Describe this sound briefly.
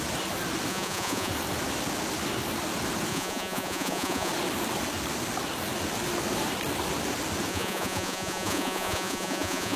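Steady, even rushing noise.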